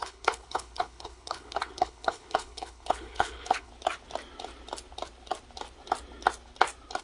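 Quick, light dabbing taps, about four to five a second, as glue is dabbed onto a craft-terrain surface covered in coffee-ground dirt.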